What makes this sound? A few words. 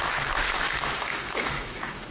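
applause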